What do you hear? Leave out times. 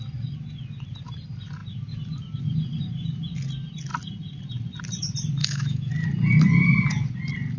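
A cat chewing and crunching a small whole fish, with frequent sharp clicks of teeth on bone against a steady low chewing rumble.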